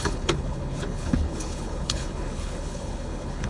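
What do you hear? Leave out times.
Low steady rumble of a car idling.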